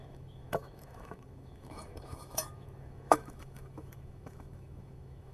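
Cast iron skillet knocking against the bricks and logs as it is set and shifted over a campfire: a few sharp clinks, the loudest about two and three seconds in.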